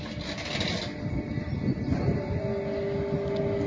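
Wind buffeting the microphone with an irregular low rumble, and a steady hum setting in about two and a half seconds in.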